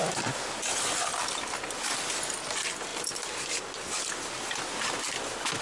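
Irregular sharp clicks, crackles and rustles of a person shifting about and climbing out of a car onto frozen snow, with one heavier knock near the end.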